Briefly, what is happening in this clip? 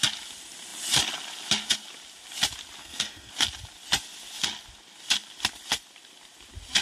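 Hand-threshing rice.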